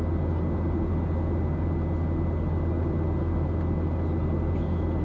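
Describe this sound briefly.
Steady cabin noise inside a Boeing 737-700 in climb, its CFM56-7B engines running evenly. A deep hum sits under a rushing noise, with a thin high steady whine above it.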